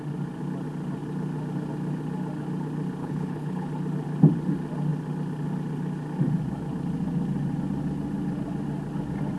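Car driving on a dirt road: a faint, steady engine and road hum, with a sharp thump about halfway through and a smaller one about two seconds later.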